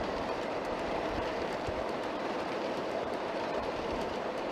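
Steel-wheeled 1:29-scale model coal hopper cars rolling past on garden-railway track: a steady rolling rattle with light clicks from the wheels.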